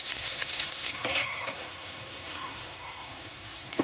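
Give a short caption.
Sliced onions sizzling in hot oil in an iron karahi.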